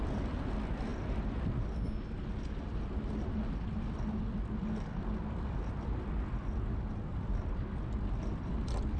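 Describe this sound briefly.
Wind noise on the microphone and tyre noise while riding a bicycle along a paved path, with a steady low hum.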